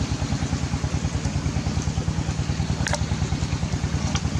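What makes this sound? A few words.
motor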